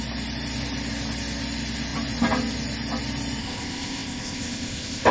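A hi-rail grapple truck's engine running steadily, with two short knocks a few seconds apart.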